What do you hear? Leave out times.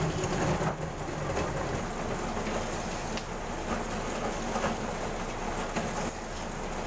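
Bakery dough roller machine (dough brake) running steadily, its motor and rollers rumbling as bread dough is passed through to knead it.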